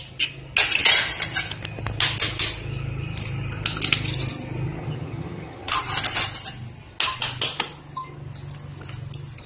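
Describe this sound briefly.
Eggs being cracked and shells handled.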